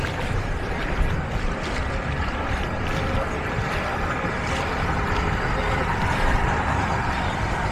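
Steady outdoor mix of moving water and distant boat motor noise, with no single sound standing out.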